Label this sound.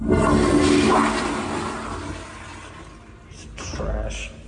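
toilet flush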